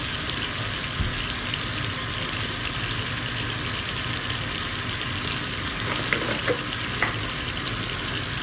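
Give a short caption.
Tap water running into a sink full of soapy foam while a soapy sponge is squeezed and rinsed under the stream: steady water noise with a few soft squelches.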